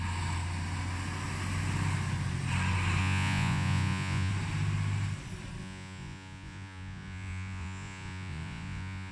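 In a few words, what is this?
tractor engine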